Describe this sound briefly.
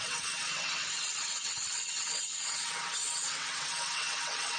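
Small high-speed DC motor spinning a disc on its shaft, a steady high whirring hiss, with a low handling rumble early on and a few sharp clicks later.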